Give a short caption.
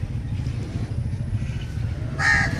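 A crow cawing.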